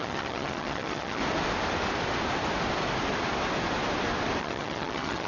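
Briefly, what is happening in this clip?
Iguazu Falls' cascades pouring: a loud, steady rush of falling water.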